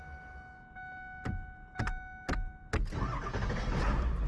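A steady high tone and three sharp clicks, then about three seconds in a diesel pickup truck's engine cranks, catches and keeps running, heard from inside the cab. The truck is started once the glow plugs' wait-to-start period is over.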